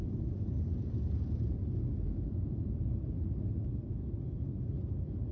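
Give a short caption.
Jet airliner engines at takeoff power with the rumble of the takeoff roll, heard from inside the passenger cabin: a loud, steady, deep noise as the plane races down the runway and lifts off.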